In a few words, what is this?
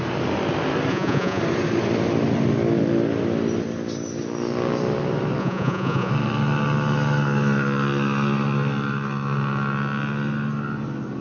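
vehicle engine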